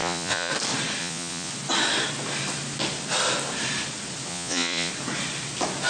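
A woman breathing hard in short, sharp exhales, one every second or so, from the effort of a set of alternating lunges.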